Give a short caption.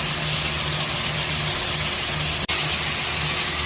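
Gantry arc welder running two torches along a steel crane boom: the steady hiss of the welding arcs over a low, unevenly pulsing machine hum.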